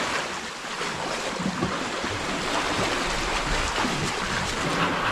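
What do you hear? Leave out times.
Small waves washing onto a sandy shore among rocks, with wind buffeting the microphone.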